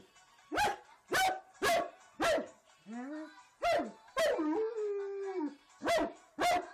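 Moscow Watchdog barking loudly in short strokes, about eight barks, broken by howls: a short rising howl about three seconds in and a long, steady howl about four and a half seconds in. It is the dog's "singing".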